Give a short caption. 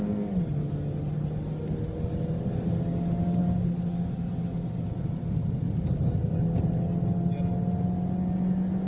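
Mini Cooper S with automatic gearbox heard from inside the cabin on a track lap.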